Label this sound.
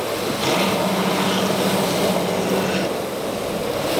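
powerboat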